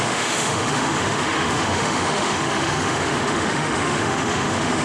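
The V8 engines of a field of NASCAR race trucks running together at low speed as the trucks pull out of their pit stalls: a loud, steady, low engine rumble.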